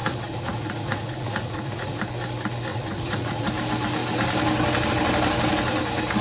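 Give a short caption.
White 764 sewing machine running, stitching a wide zigzag through denim.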